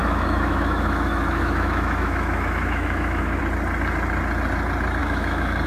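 SUV engine running steadily at low revs as the car creeps forward towing a caravan: an even, low engine hum.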